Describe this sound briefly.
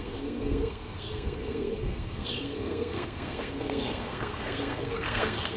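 Pigeons cooing over and over in a low, repeating call.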